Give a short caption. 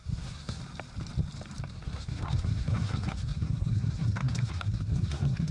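Mountain bike descending a dirt trail at speed: wind buffeting the microphone in a steady low rumble, tyres running over dirt and dry leaves, and many short clicks and rattles from the bike over bumps.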